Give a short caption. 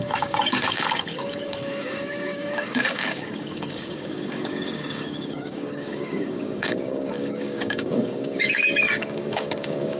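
Thick liquid soap being poured through a plastic funnel into plastic bottles.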